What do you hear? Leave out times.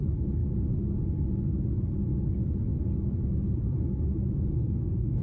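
Cabin noise inside a Boeing 787-9 taxiing on the ground: a loud, steady low rumble and hum from the engines at low thrust and the airflow, with a faint steady whine on top and no rise in power.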